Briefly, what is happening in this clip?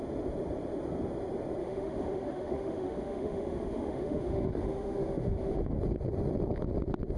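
Waterfall pouring down at close range.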